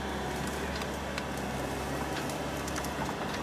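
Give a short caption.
Diesel engine of a Bobcat compact track loader running steadily.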